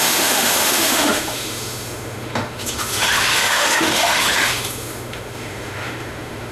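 Kitchen tap running into a plastic bowl, shut off about a second in. Then water is poured from the bowl into a steel pot for about two seconds.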